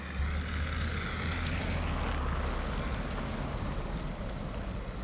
Soundscapes > Urban
Car with studded tires recorded on phone